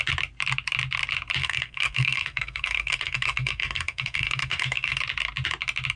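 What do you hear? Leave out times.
Monsgeek ICE75 gasket-mount mechanical keyboard with Akko V3 Crystal Pro linear switches and PC keycaps, typed on fast and continuously with a clacky sound.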